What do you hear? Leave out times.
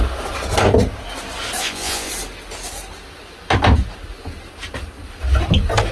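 Small wooden boards being handled: a few separate knocks of wood set down or bumped, with some rubbing and scraping in between.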